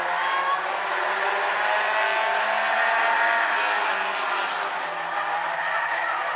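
Engines of a pack of small Bumblebee-class stock cars racing together: several engines at once, their pitches overlapping and sliding up and down as they rev through the turn.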